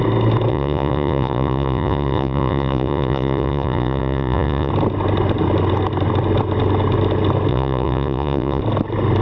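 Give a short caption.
Adventure motorcycle's engine running steadily while riding a gravel road, heard from the rider's seat with wind and tyre noise over it.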